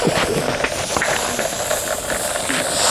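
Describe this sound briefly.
Homemade rack of bottle rockets and other fireworks burning.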